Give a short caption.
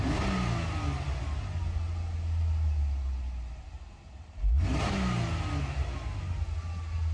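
Pickup truck's engine idling with a steady low hum, heard from inside the cab.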